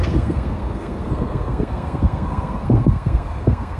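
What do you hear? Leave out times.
Wind buffeting the microphone outdoors, a low rumble that surges in gusts.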